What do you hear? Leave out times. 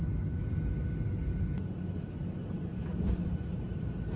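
Airliner cabin noise in flight.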